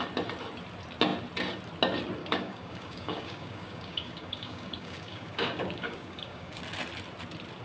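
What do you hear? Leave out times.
Garlic cloves sizzling in oil in a metal wok, with a metal wok spatula scraping and knocking against the pan as it stirs.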